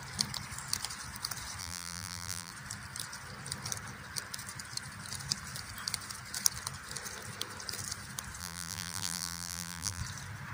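Egyptian geese grazing, their bills plucking and tearing short grass in a quick, irregular run of faint clicks, over a faint steady hiss.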